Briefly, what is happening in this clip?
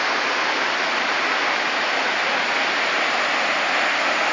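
The Kravica waterfalls' many cascades pour into the pool below, making a steady, even rush of falling water.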